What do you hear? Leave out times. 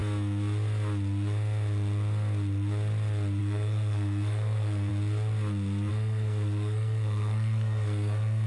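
Single-cylinder two-stroke petrol model-aircraft engine (AGM 30cc) running at steady cruise throttle, heard from an onboard camera, with its upper tones wavering in pitch.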